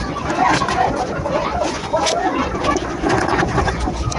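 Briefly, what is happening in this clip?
Birds calling, like fowl clucking and cooing, with a few sharp clicks.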